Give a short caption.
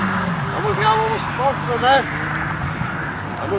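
Rally car engines revving hard and climbing through the gears on a special stage. The engine note rises and drops back at each shift.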